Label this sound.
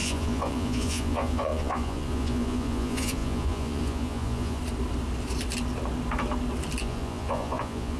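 kitchen utensils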